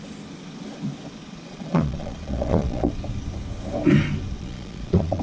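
Scattered knocks and clanks of pliers and a threaded pipe elbow being wrenched on a seacock valve, the loudest clank about four seconds in, with a low rumble starting about two seconds in.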